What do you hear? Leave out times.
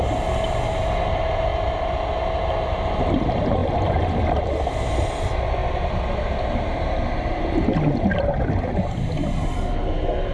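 Underwater noise picked up by a camera at a ship's propeller.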